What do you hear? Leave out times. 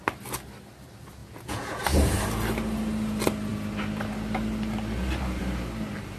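A few loud knocks and a click as the subwoofer cone is handled on a wooden bench.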